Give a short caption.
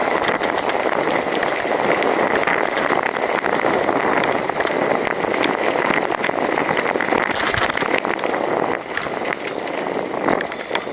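Mountain bike rolling fast along a dirt and gravel trail: a continuous crunch and rush of the tyres, with frequent small clicks and rattles from stones and the bike.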